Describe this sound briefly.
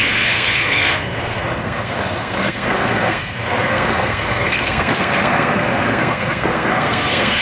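Oxy-acetylene torch flame hissing steadily as it heats a steel padlock.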